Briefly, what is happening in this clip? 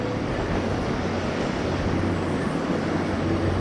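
Steady rush of a rocky mountain stream's flowing water, an even noise with no breaks.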